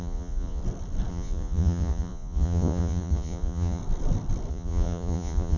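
Low, uneven rumble of background room noise with no speech.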